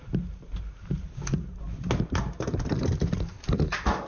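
Boots stepping on a hard floor with gear knocking and rattling: a run of irregular sharp knocks and taps, several a second.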